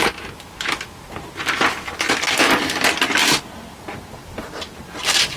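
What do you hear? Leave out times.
Pages of a Lighthouse stamp stock album and its thin translucent interleaving sheets rustling and crinkling as they are turned and handled, in a series of irregular bursts with quieter pauses between.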